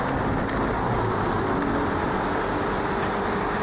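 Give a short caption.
Wind and road noise on a bicycle-mounted camera while riding, with a few sharp knocks from bumps.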